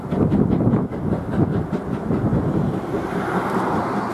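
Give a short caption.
The C11 325 steam tank locomotive works past with its exhaust beating.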